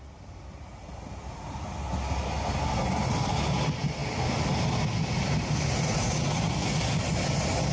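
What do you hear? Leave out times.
Multiple-unit passenger train passing close by.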